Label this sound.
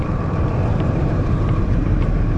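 vehicle engine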